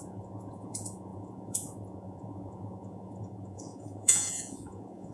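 Eating sounds: a fork working through noodles on a plate, with a few soft clicks and one sharper, louder click about four seconds in, over a steady low hum.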